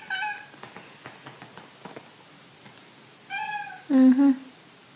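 Domestic cat meowing: two short meows right at the start, faint clicks over the next couple of seconds, then another meow and two louder, lower calls about four seconds in.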